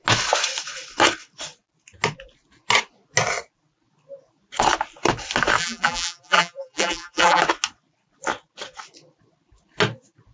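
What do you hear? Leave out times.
Metal tongs clicking and scraping as frozen rolled ice cream is lifted and pushed into a paper cup, the rolls rubbing against the cup's sides. Short spells of scraping and sharp clicks come with pauses between.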